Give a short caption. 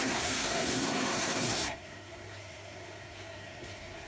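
Pressure washer lance spraying water: a loud, steady hiss over a steady pump tone.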